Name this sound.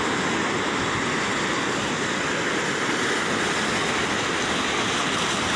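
ocean waves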